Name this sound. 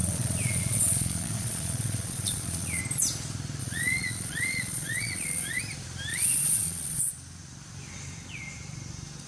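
birds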